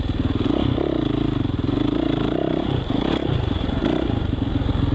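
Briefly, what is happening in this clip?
2018 Yamaha YZ450F's single-cylinder four-stroke engine being ridden off-road.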